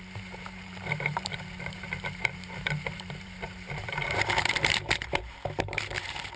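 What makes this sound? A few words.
outboard motor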